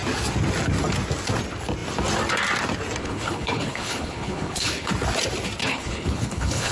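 Hands rummaging through a bin of mixed secondhand goods: hard plastic items knocking and clattering against each other at irregular moments, with a burst of fabric and bag rustling about two and a half seconds in.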